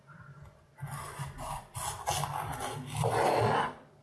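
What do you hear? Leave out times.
Small serrated Victorinox tomato knife sawing slices off a red bell pepper, cutting through the skin and flesh down onto a bamboo cutting board, in three spells of slicing with short pauses between.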